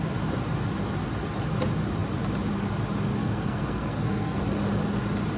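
A steady low machine hum, getting a little stronger about one and a half seconds in, with a few faint light clicks.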